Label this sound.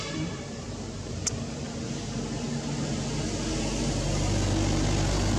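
vehicle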